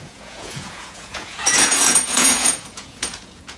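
A dog's leash clip and service-vest buckles jangling and rattling as a large dog picks them up and carries them, loudest for about a second about one and a half seconds in, with a few faint clicks around it.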